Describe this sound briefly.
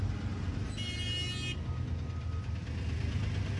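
Auto-rickshaw engine running steadily, heard from inside the open cab in slow traffic.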